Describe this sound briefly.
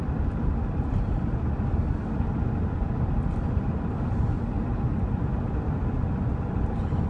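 Steady engine and road noise inside the cab of a 1999 GMC Suburban with a 5.7 L Vortec V8 while driving, the engine not yet warmed up.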